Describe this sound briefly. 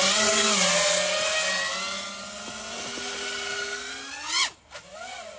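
Small FPV quadcopter's electric motors and propellers whining, the pitch wavering up and down with throttle.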